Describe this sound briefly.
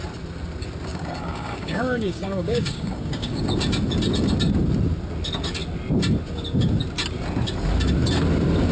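Solid-axle S10 Blazer's engine running as it crawls a rough off-road trail.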